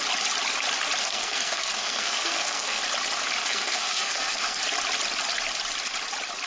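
Aquarium water trickling and splashing steadily, fading out near the end.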